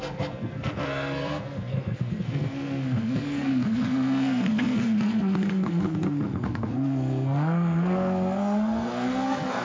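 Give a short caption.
Rally car engines at competition speed on a tarmac stage, the revs rising and falling over and over through gear changes and braking.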